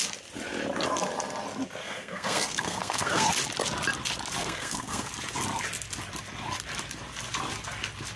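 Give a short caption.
Dogs moving about on loose gravel, stones crunching and clicking under their paws.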